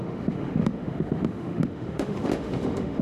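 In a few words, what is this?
fireworks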